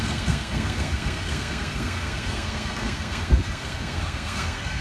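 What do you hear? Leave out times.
Freight train of gondola cars rolling past: a steady low rumble of wheels on the rails.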